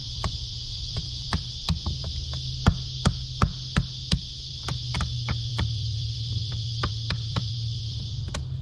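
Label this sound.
hammering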